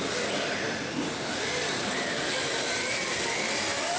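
Electric 1/10-scale RC drift cars running in tandem, their motors whining up and down in pitch over a steady hiss, a little louder in the second half.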